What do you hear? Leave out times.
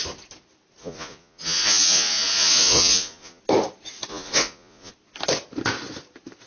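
Water pouring into plastic blender cups of chopped spinach, carrots and celery.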